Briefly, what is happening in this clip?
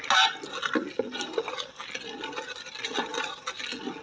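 Metal ladle stirring and scraping in a large aluminium pot of hot milk: irregular small clicks and scrapes.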